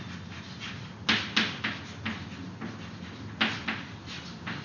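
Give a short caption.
Chalk tapping and scraping on a chalkboard as words are written by hand: a string of short, irregular strokes and taps.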